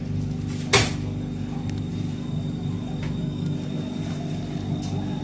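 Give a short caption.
BTS Skytrain car interior: a steady electric hum of several low tones.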